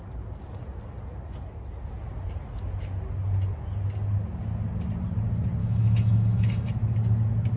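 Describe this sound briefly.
Cold Steel 1796 light cavalry sabre cutting plastic soda bottles.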